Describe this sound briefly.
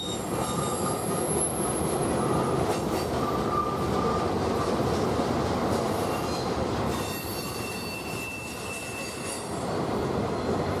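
Freight train rolling past, its steel wheels rumbling on the rails. High-pitched wheel squeals come and go, the flanges grinding against the rail on the curving track.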